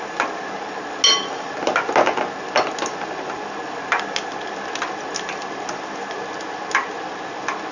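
Sata andagi dough balls deep-frying slowly in oil at a low 160 °C: a steady sizzling hiss with scattered pops and crackles, thickest around one and a half to two and a half seconds in. One sharp, ringing clink about a second in is the loudest sound.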